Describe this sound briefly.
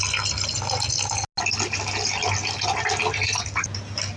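Water poured from a kettle onto raw rice in a pot.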